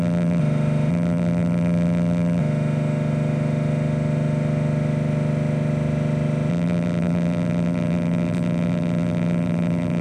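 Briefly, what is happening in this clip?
Steady electrical hum inside a moving electric bus.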